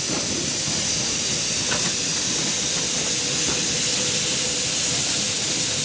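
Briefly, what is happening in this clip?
Running noise of the Bulleid West Country class Pacific 34027 Taw Valley and the train running beside it: a steady, loud rush with steam hiss.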